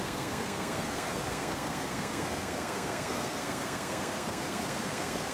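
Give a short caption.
Emerald Creek Falls cascading over rock slabs: a steady, unbroken rush of falling water.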